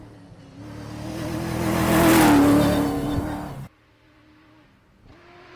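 Rally car at full throttle on a dirt track, its engine growing louder as it approaches and passes close by, loudest about two and a half seconds in, then cut off abruptly about four seconds in. A second rally car's engine comes in more faintly near the end.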